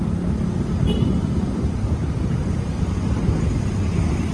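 Steady road traffic noise from cars and motorbikes, heard while riding along with a bicycle group, with a low wind rumble on the microphone.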